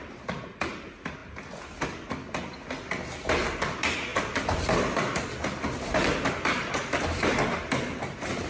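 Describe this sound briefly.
Hands and forearms slapping and knocking together in a karate partner blocking drill, with the rustle of heavy cotton uniforms. The contacts start sparse and quiet.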